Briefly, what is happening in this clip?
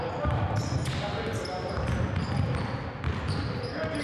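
Live basketball game in a gymnasium: a basketball bouncing on the hardwood court, with players shouting and calling out to each other, echoing in the hall.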